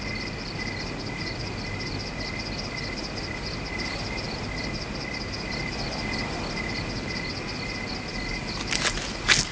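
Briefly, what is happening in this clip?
Outdoor ambience of a steady chorus of rapidly pulsing chirps, typical of crickets, at two pitches.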